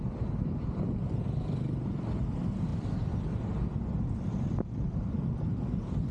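Steady low rumble of a car driving, with wind buffeting the microphone. A brief click about four and a half seconds in.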